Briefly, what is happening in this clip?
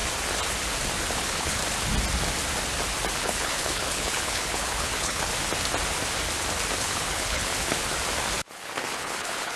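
Steady rain falling.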